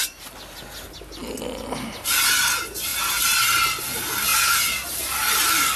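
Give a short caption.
Hand-milking of a water buffalo.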